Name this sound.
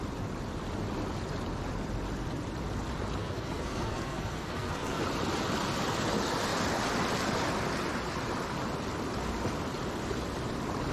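ocean waves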